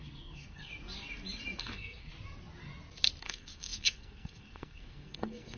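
A red onion being cut against a boti blade: a quick cluster of sharp, crisp cutting sounds about three to four seconds in. Birds chirp faintly in the background in the first two seconds.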